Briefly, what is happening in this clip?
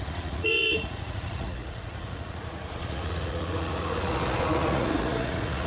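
Royal Enfield Interceptor 650's parallel-twin engine running steadily on the move.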